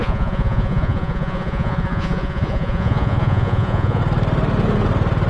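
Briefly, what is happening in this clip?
Small motorbike engine running steadily close by, a fast even low putter throughout.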